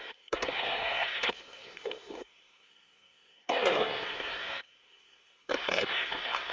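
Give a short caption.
Voices over a radio or intercom link, switching on and off abruptly in several short stretches.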